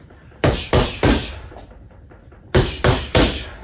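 Punches landing on a Quiet Punch doorway-mounted punching bag: two quick one-two-three combinations (jab, cross, lead hook), each a run of three sharp thuds about a third of a second apart.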